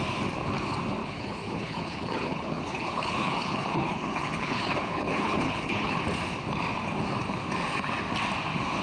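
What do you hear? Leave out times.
Ice hockey play right at the goal: skates scraping and carving on the ice over a steady rush of rink noise.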